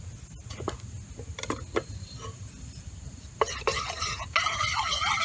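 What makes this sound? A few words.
gas torch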